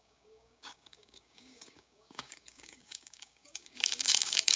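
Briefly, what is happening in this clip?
Foil trading-card pack wrappers being torn open and crinkled by hand.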